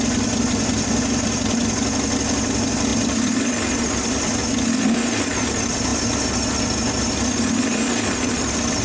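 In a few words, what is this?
motorcycle engine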